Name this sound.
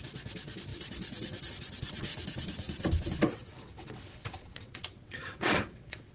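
sandpaper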